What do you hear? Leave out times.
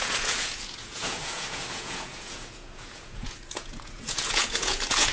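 Foil wrappers of 2019 Bowman's Best baseball card packs crinkling and tearing as the packs are torn open by hand, in irregular bursts with short quieter gaps between them.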